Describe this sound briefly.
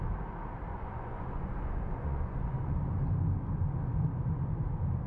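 Steady low rumble of a car driving along city streets: road, engine and wind noise.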